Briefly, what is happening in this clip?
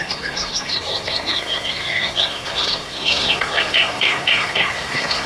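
Small songbirds singing and calling: many quick chirps and several rapid rattling trills, over a faint steady outdoor hiss.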